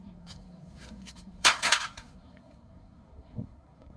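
A sharp, loud clatter about one and a half seconds in, with a second hit close behind it, then a single dull thump a little later, over a faint outdoor background.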